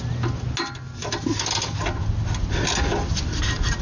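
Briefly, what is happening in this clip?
Socket ratchet wrench working on the exhaust flange bolts under a car: rasping ratchet clicks and metal rubbing, with scattered sharp clinks of the tool against the bolts.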